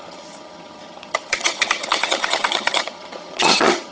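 Modified Nerf blaster's mechanism clicking in a quick run of about eight clicks a second for nearly two seconds, then the blaster firing a dart with one sharp, loud pop near the end.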